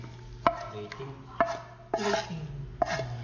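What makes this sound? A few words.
frying pan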